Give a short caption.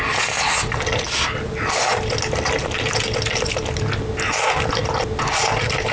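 Close-miked eating: noodles slurped in several short bursts.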